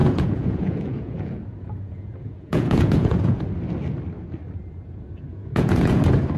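Aerial fireworks shells bursting overhead: three loud booms about three seconds apart, each followed by a rumble that dies away over a second or two.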